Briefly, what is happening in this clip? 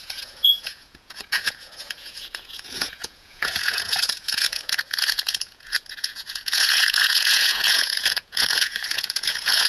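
Yu-Gi-Oh! trading cards being handled by hand: cards slid, flicked and tapped down one after another.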